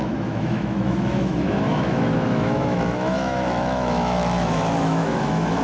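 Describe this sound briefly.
Several superstock race cars racing together, their V8 engines running hard, with overlapping engine notes that rise and fall in pitch as the cars accelerate and lift through the turns.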